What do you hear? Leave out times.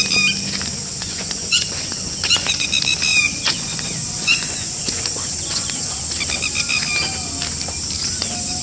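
Outdoor field ambience: a steady high-pitched insect drone throughout.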